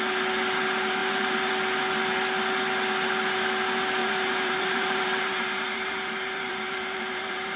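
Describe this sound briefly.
Electric food processor motor running steadily, grinding dried green onion tops into powder.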